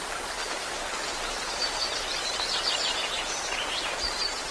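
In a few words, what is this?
water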